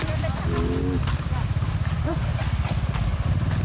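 Small motorcycle engine running at idle with a low, rapid putter, and faint voices calling in the background.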